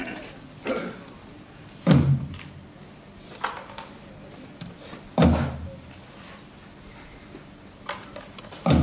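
A series of heavy, booming thuds at uneven intervals. Three big deep ones come about two, five and a half and nine seconds in, each ringing out briefly. Lighter knocks fall between them.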